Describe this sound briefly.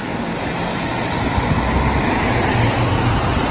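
A van drives past on a wet road, its tyres hissing on the wet tarmac over a low engine hum.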